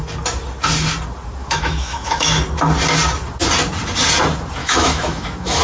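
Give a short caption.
Scattered light knocks, scrapes and rubs of a bicycle fork's steerer tube being slid up into the frame's head tube.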